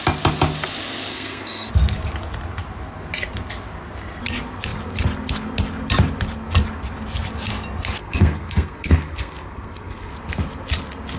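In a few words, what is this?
fork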